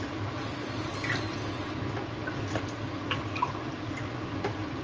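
Rice and broth stirred with a spoon in the inner pot of a Cecotec Olla GM electric pressure cooker: soft wet sloshing with light scattered clicks, over a low steady hum.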